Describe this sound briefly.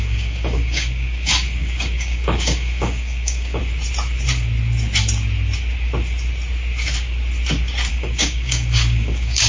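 Scattered light clicks and taps as injector harness connectors and the fuel rail are handled on the engine.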